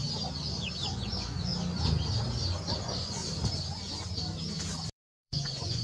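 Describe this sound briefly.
Chickens clucking over a steady high-pitched chirring.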